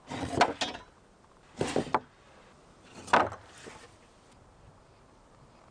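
Sawn-off pieces of timber knocking down onto a wooden workbench: a few separate sharp wooden knocks in the first four seconds.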